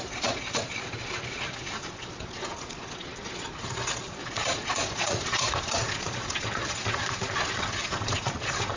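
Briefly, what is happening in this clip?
Wire whisk stirring a thick yogurt batter in a glass bowl, mostly faint. There are a few scattered light clicks.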